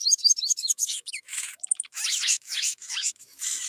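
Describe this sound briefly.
A caged sunbird calling.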